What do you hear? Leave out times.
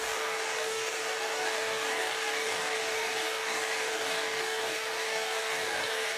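Brand-new four-cylinder diesel engine driving an irrigation pump, running steadily at constant speed with a steady hum over the engine note.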